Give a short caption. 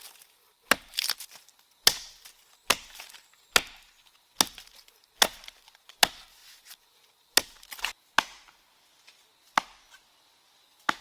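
Axe chopping wood.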